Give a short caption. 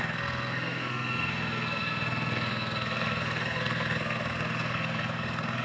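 Hand tractor's single-cylinder diesel engine running steadily, with a thin, steady high whine above the engine note.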